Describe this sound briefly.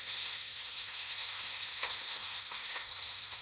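Chopped onions sizzling steadily as they fry in hot oil with crushed garlic and fenugreek in a metal kadai, stirred with a steel ladle.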